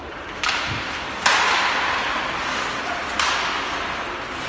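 Ice hockey play off a faceoff: sharp clacks of sticks and puck, each followed by the hiss of skate blades scraping the ice. There are three of them, the loudest about one and a half seconds in.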